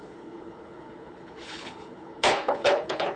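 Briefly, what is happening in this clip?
Wood knocking and clattering against a panel on a workbench as a long wooden straightedge is moved and laid down.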